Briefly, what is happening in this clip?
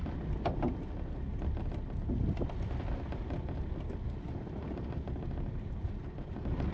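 Steady low rumble of a small fishing boat sitting at sea.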